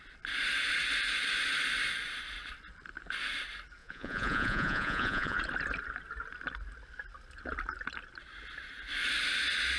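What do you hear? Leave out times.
Scuba diver breathing underwater through a regulator.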